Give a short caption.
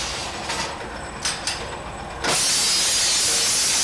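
A rebar-processing machine running steadily, with clicking and clanking as steel bars move through it. Several loud hissing bursts come in.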